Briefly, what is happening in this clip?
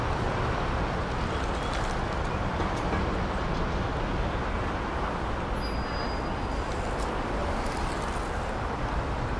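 Steady road traffic noise from a busy city street: cars passing continuously, with a constant low rumble.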